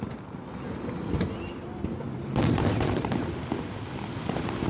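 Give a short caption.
Aerial fireworks display.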